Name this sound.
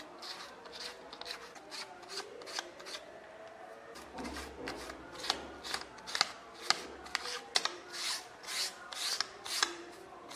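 sandpaper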